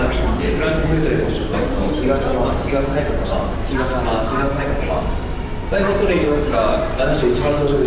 tokyo, airport, announcement
A short japanese announcement in the departure area
international city scapes - topographic field recordings and social ambiences
28 June 2011, 18:27